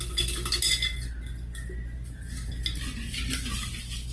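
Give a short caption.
Folded paper slips rattling and rustling inside a glass jar as it is shaken and turned by hand.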